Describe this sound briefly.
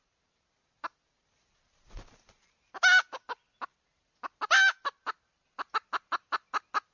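A junglefowl hen cackling.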